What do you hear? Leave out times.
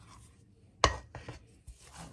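Silicone spatula folding thick cupcake batter in a stainless steel mixing bowl, scraping irregularly against the metal.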